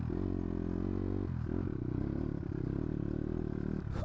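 Dirt bike engine running under way, its revs rising and easing as it is ridden.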